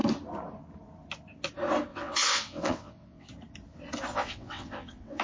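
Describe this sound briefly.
A Huawei laptop's plastic hinge cover on the screen assembly is being pried loose by hand. Intermittent scraping and rubbing is broken by several sharp clicks.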